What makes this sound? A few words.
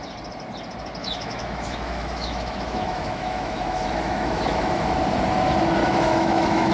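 train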